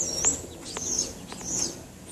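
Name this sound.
bird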